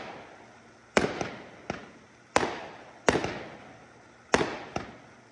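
Aerial fireworks going off: six sharp bangs roughly a second apart, each trailing off in a long fading echo, with a couple of smaller pops between them.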